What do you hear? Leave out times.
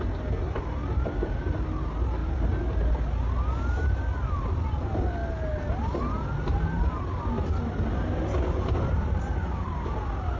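Several emergency-vehicle sirens wail at once, their pitches rising and falling out of step with each other, over a steady low rumble.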